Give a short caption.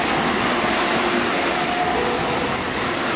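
An MTR electric passenger train runs close past at speed, with a steady rush of steel wheels on rail and a faint hum from the motors.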